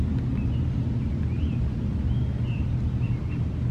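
A few faint bird chirps, short notes that rise and fall, over a steady low rumble.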